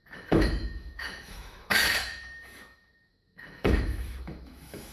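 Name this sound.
barbell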